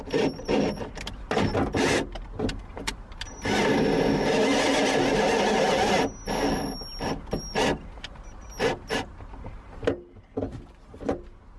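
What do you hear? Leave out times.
Cordless drill-driver driving mounting bolts into a car's inner body panel.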